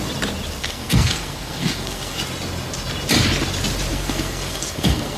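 Three faint, sharp knocks about two seconds apart, the first the loudest, typical of a hand tool striking rock while a large rock is being knocked down, over a low steady hum. A short high chirp near the end.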